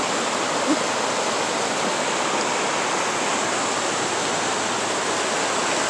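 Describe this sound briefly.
Steady rush of the French Broad River flowing fast over shallow rapids, an even wash of water noise that holds at one level throughout.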